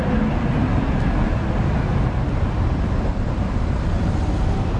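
An old-style city tram approaching, a loud, steady rumble with no break.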